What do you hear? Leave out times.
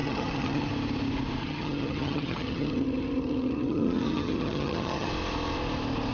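A small vehicle engine running steadily under way, its pitch rising and easing back several times as the throttle changes.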